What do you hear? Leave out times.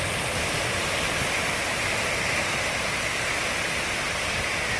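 Ocean surf breaking on a sandy beach: a steady wash of waves, with some wind buffeting the microphone.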